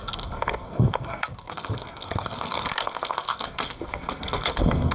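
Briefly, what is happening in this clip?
Irregular dry crunching and sharp cracks: footsteps on dry grass and dirt, with tactical gear knocking and scraping against plywood barricade walls.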